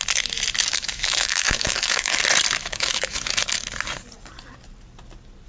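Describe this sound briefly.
A Topps Chrome baseball card pack wrapper being torn open and crinkled. A short rustle as the pack is picked up.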